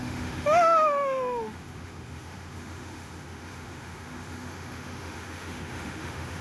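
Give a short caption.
Mercury outboard motor running steadily under way, a low hum under the rush of wake water and wind.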